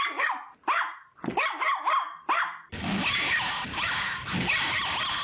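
Chihuahua barking in a quick run of short, separate yaps. About two and a half seconds in, the barks carry on heavily distorted and blown-out, an amplified 'loud' version of the same bark.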